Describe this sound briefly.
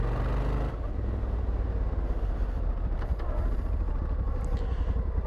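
Suzuki Intruder VS1400's V-twin engine running through Cobra drag pipes with their baffles in, as the bike rides at low speed.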